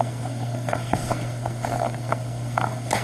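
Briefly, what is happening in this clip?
Hands fastening the inner diffuser cloth into a Godox softbox's corners: scattered light clicks and taps of the fittings and fabric.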